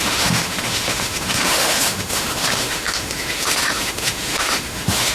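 Nylon hand grenade pouches being handled and shuffled on a table: irregular rustling and crinkling with scattered light clicks and taps.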